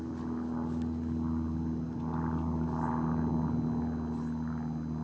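A steady, low engine drone holding one pitch throughout, swelling slightly in the middle, with a few faint short hisses.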